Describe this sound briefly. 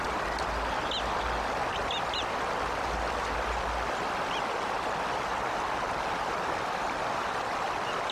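Steady rush of running water, like a stream.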